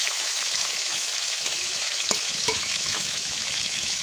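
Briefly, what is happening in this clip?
Hilsa fish pieces, rubbed with salt and turmeric, sizzling in hot oil in a metal wok: a steady frying hiss as the first side fries, with a few light taps of the spatula against the pan.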